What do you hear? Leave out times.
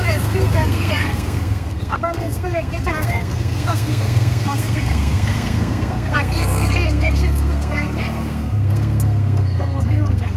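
Auto-rickshaw engine and road noise heard from inside the open cabin, a loud steady low drone.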